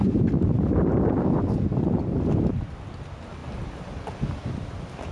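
Wind buffeting the camera's microphone: a low rumble that drops off about two and a half seconds in, leaving a quieter wind hiss.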